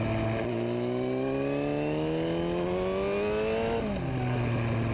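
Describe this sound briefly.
Motorcycle engine heard from an onboard camera while cornering, its revs rising and falling with the throttle.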